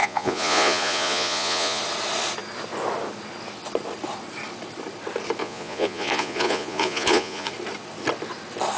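Handling noises from a small homemade brass wobbler engine being moved about and fitted with tubing: a rushing noise for about two seconds starting about half a second in, then scattered light clicks and knocks.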